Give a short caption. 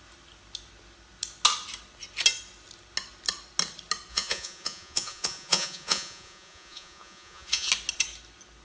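Crab claw shells being cracked open and knocked against a plate: a run of about a dozen sharp clacks and cracks.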